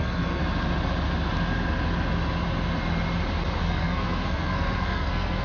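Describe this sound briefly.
Heavy diesel semi-truck engine idling steadily, a continuous low drone with a constant hum.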